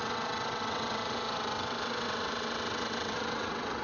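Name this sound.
electric motor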